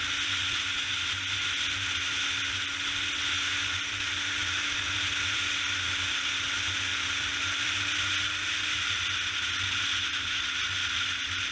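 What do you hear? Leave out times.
Wind rushing over the microphone of a Suzuki GSX-R sportbike ridden at road speed, with the bike's inline-four engine running steadily underneath.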